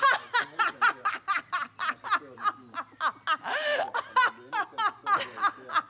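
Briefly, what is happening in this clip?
Loud, exaggerated laughter from different people in turn, done on purpose as a laughter exercise.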